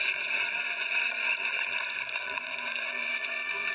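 Anime episode soundtrack playing without dialogue: a steady, sustained sound with several held tones.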